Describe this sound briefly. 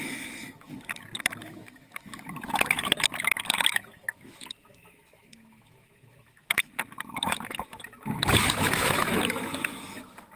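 Muffled water noise heard through an underwater camera housing.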